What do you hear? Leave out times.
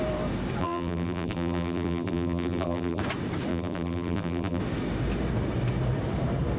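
Inside the cab of a Nohab diesel locomotive, its EMD two-stroke diesel engine running steadily under load.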